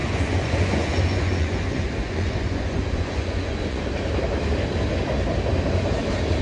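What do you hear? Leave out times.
Freight train of tank cars rolling steadily past, a continuous rumble of wheels on rails.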